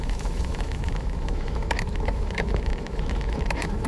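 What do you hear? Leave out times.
Cyclocross bike ridden fast over a bumpy dirt trail: a steady rush of wind on the microphone and tyre rumble, broken by frequent sharp rattles and clicks as the bike jolts over the bumps.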